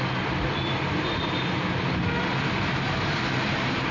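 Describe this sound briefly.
Steady background noise with a low hum and no distinct event.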